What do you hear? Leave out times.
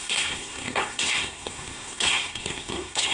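Tumpi fritters frying in oil in an aluminium wok with a steady sizzle.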